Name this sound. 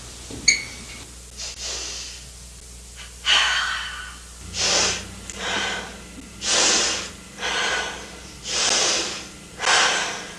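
breathing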